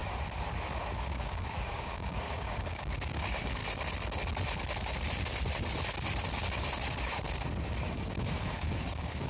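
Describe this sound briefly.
Train running at speed, heard from inside a carriage: a steady rumble and rattle of wheels on the rails.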